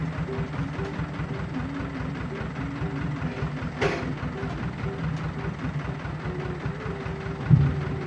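Truck engine idling steadily, with a sharp knock about halfway through and a heavier low thump near the end as oil palm fruit bunches are loaded into the truck's bed.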